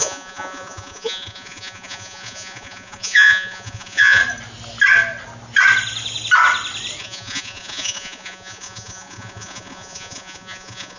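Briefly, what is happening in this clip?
Rat Terrier / Boston Terrier mix dog barking up a tree at a squirrel.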